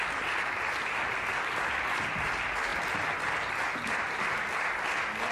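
Concert audience applauding steadily, a dense, even patter of many hands clapping.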